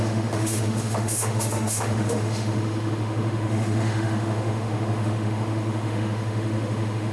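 Several short squirts from a trigger spray bottle onto a clear glass saucer, bunched between about a half and two seconds in, followed by quieter wiping of the glass with a paper towel to clean it. A steady low hum runs underneath.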